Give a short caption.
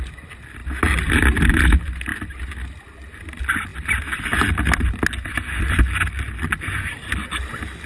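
Underwater sound picked up through a camera housing: a steady low rumble of water.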